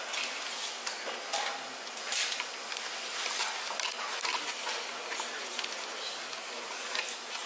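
Camera handling noise: a few sharp clicks and knocks as the camera is moved, the loudest a double knock near the middle, over a steady hiss of room tone.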